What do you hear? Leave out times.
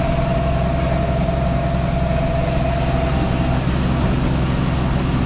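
Inside the front of a Deutsche Bahn train.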